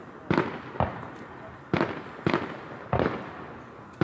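Aerial fireworks bursting in the night sky: a series of about six sharp bangs, a half second to a second apart, each trailing off briefly.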